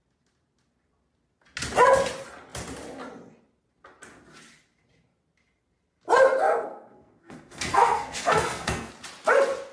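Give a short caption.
Terrier-type dog barking at a front-door mail slot, in short sharp barks that come in groups separated by brief silences, ending in a fast run of barks.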